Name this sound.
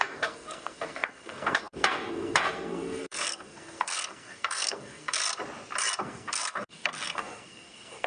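ratchet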